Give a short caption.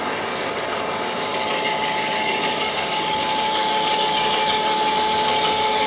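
A 48-volt electric motor turns a sail drive unit that has no gear oil in it yet, running quite silently with a steady whir.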